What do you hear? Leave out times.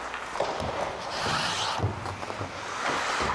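Ice hockey skates scraping and carving on rink ice.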